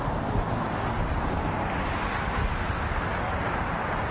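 Road traffic going by, a steady, even noise with no single vehicle or event standing out.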